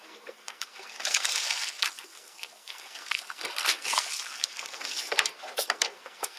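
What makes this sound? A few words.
water splash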